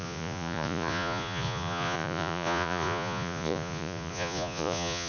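Soaked rice, jackfruit and spices sizzling in ghee in a pressure cooker, with a few short scrapes and taps of a spatula against the pot.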